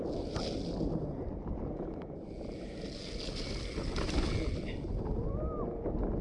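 Wind rushing over an action camera's microphone as a mountain bike rolls down a dirt singletrack, with tyre noise and small rattling clicks from the bike.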